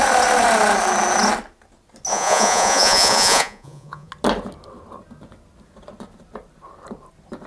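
Cordless drill boring a bigger hole through drywall in two bursts of over a second each, the motor's whine dipping in pitch as the bit bites. After that come faint clicks and scrapes as a fish tape is worked in the hole.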